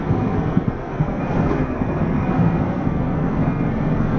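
Mitsubishi Fuso Aero Star city bus (PDG-AA273KAN) running along, its diesel engine and road noise heard from inside the cabin as a steady low rumble.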